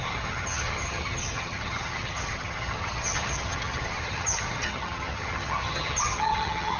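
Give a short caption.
Caged songbirds chirping.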